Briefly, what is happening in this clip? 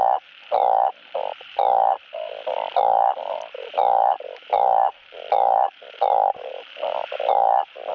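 Blunt-headed burrowing frog (Glyphoglossus molossus) giving its mating call.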